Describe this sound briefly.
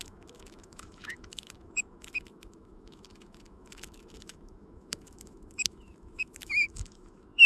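Eurasian bullfinches feeding at close range: scattered sharp clicks of beaks pecking and cracking seeds, and short soft whistled calls.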